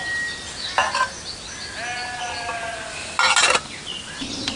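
An egg being put into a metal mug of water on a small meths burner, with light metallic clinks and one sharp knock about three seconds in. A drawn-out wavering animal call sounds about one and a half seconds in, and faint bird chirps follow near the end.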